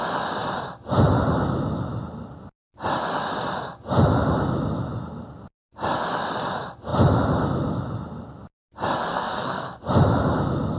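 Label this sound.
breathing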